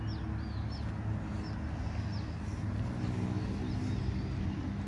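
Steady low rumble of motor traffic, with small birds chirping repeatedly over it.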